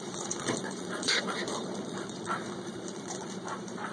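English cocker spaniel giving one short, sharp yip about a second in while chasing bubbles.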